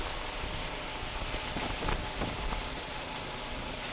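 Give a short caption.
Eurocopter EC135 air-ambulance helicopter lifting off and climbing away, its turbines and rotor running steadily at high power.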